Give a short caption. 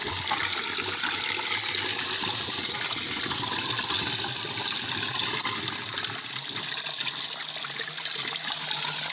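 Water pouring steadily from a pipe spout into a plastic barrel and splashing around a wire-mesh filter basket.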